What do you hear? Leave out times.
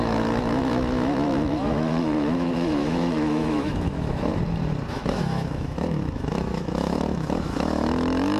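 Kawasaki KX450F's single-cylinder four-stroke engine revving hard while the bike is ridden along a dirt track, its pitch rising and falling over and over with the throttle.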